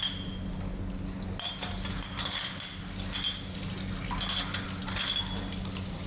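Glass culture jars clinking against each other several times at irregular intervals, each clink ringing briefly, over a steady low hum.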